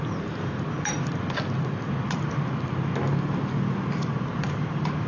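Metal spoon stirring thick flour batter in a ceramic bowl, with scraping and several sharp clinks against the bowl, the loudest and ringing near the end. A steady low hum runs underneath.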